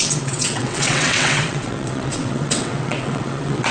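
Adhesive tape being picked at and peeled off a plastic incubator lid: small crackles and light ticks, with a sharp click near the end.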